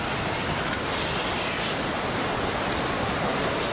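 Loud, steady rushing roar of tsunami floodwater pouring through.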